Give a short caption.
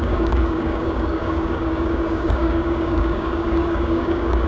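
Bicycle riding at a steady pace on a paved trail: wind rumbling on the camera's microphone over steady rolling noise and a steady hum, with a few faint ticks.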